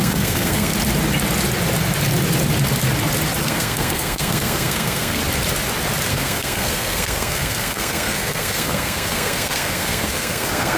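Steady rain falling, with scattered sharp ticks of single drops hitting close by.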